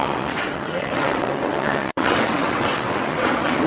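Indistinct voices over a steady rushing, rumbling background. The sound cuts out for an instant about two seconds in.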